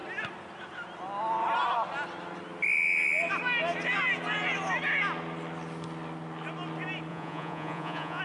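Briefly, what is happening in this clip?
Players shouting and calling out to each other across the field during an Australian rules football match.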